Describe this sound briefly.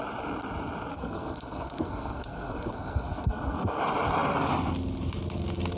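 Split firewood being stacked.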